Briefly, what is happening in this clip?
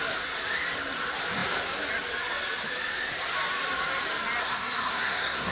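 Several radio-controlled race cars' electric motors whining at once, their pitches repeatedly sweeping up and falling back as the cars accelerate down the straights and ease off into the turns.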